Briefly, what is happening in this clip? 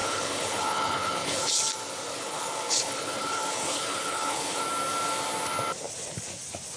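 Cloth rubbing finish onto a small turned wooden piece on a wood lathe, with light knocks.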